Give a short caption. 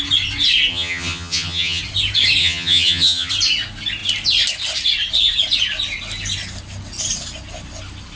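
Many small birds chirping continuously, with a few sharp knife taps on a wooden chopping block.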